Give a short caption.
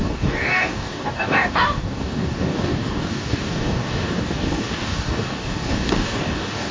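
Whitewater of a river rapid rushing loudly around a drift boat as it runs through, with wind buffeting the microphone.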